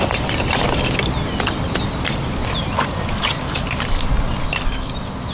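Small pieces of split kindling wood clattering and knocking against each other as they are gathered and stacked by hand, in quick irregular clicks that get louder and denser in the second half.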